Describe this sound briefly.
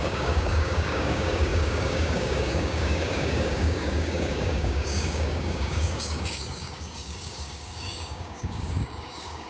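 Empty tank cars of a freight train rolling past: a steady low rumble of steel wheels on the rails.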